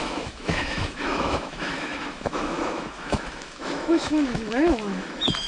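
Footsteps scuffing on a dry dirt and stone hiking trail: irregular short steps and scrapes, with a brief voice murmuring near the end.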